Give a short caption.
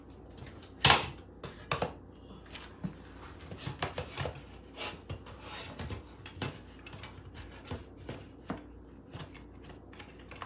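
Hard plastic toy handled and knocked about inside a cardboard box: a run of small clicks and taps.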